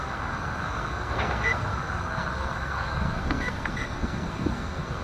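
WLtoys V262 quadcopter hovering: a steady whirring rush of rotors and wind, with three short high beeps from its radio transmitter, one near two seconds in and two close together near four seconds.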